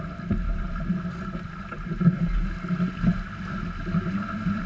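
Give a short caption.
Small Tramp trailer-sailer trimaran under sail: water rushing along the hulls and wind on the microphone make a steady noise, with a few sharp knocks from the boat.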